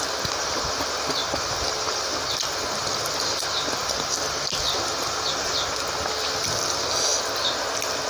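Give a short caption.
Close-miked eating by hand.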